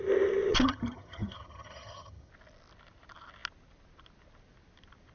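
Underwater camera housing on a fishing line: a steady hum stops with one loud knock about half a second in, followed by two softer knocks and then faint scattered ticks and scrapes.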